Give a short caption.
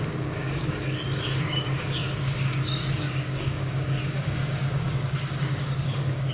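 A steady low engine hum runs throughout, with birds chirping over it.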